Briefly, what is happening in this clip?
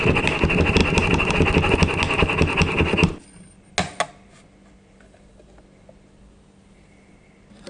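Milk being frothed in a French press.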